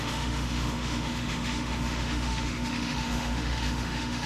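Steady room tone: an even hiss with a low electrical hum underneath, no distinct events.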